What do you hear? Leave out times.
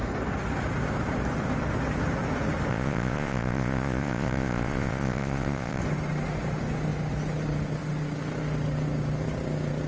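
A McCloskey S190 tracked screener's Caterpillar diesel engine running steadily.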